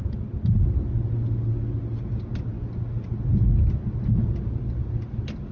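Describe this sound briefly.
Steady low rumble of a Mercedes-Benz car driving at highway speed, heard from inside the cabin.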